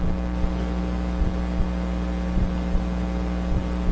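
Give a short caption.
Steady electrical mains hum.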